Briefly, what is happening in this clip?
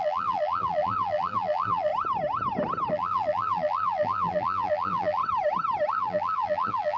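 Vehicle siren.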